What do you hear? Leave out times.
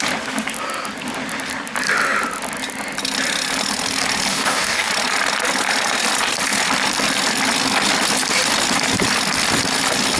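Mountain bike riding over a forest dirt trail: tyres rolling on dirt and roots with steady noise, and the bike rattling and knocking over bumps.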